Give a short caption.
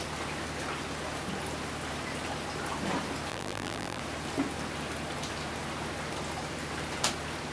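Steady rain falling on water.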